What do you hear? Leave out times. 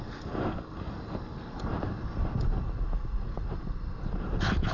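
Wind rumbling over a head-mounted camera microphone high in a tree, with scattered clicks, knocks and rustles as the climber handles the rope and metal rigging hardware (pulley and carabiners) and brushes through branches.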